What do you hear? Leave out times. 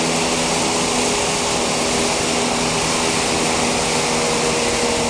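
Tow boat's engine running steadily at speed, its pitch dipping and recovering a few times, over a steady rushing hiss.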